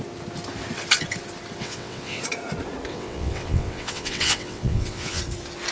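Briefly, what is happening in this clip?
Scattered rustles and light clicks, like gear being handled, over a steady low hum.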